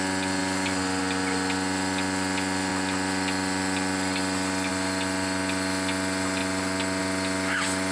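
Milking machine running steadily: the vacuum pump's even hum with a regular ticking from the pulsator as the teat cups are fitted to the buffalo. A short burst of noise comes near the end.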